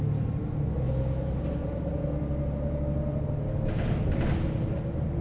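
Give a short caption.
MAN NL 283 city bus driving, with its diesel engine rumbling and its ZF automatic gearbox pulling through the gears. A whine climbs in pitch with speed and drops back at each gear change, several times over.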